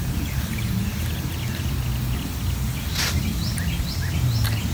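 Outdoor ambience: a low steady rumble on the microphone, a brief rustle about three seconds in, and faint short rising bird chirps in the second half.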